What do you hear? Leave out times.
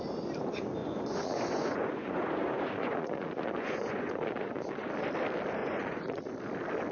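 Wind buffeting the camera microphone on an open boat: a steady rushing noise with a few short crackles.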